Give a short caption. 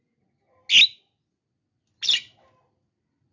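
Javan myna (jalak kebo) calling in full voice.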